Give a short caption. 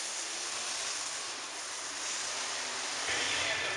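Turbocharged diesel pulling tractors making full-power runs down the pulling track.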